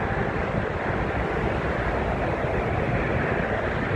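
Steady jet engine noise from airliners across the airfield, mixed with wind rumbling on the microphone.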